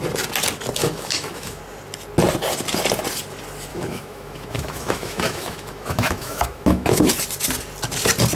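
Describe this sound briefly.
Cardboard packaging being handled by hand: box flaps, a paper instruction leaflet and an inner box are shifted and lifted out. It comes as irregular rustles and knocks.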